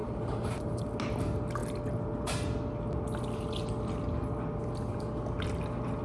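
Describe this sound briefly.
Tap water running steadily into a sink and splashing as clothes are washed by hand, with a few light knocks and clicks.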